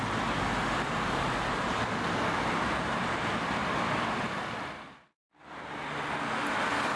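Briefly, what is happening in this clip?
City street traffic: cars driving past with a steady engine hum and road noise.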